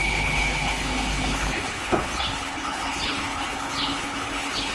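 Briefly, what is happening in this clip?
Electric meat grinder's motor running with a steady whine, its pitch shifting and dipping as food is forced through the auger and cutting plate.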